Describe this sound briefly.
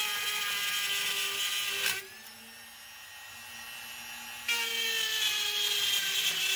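Handheld electric router cutting the edge of a quarter-inch clear acrylic panel.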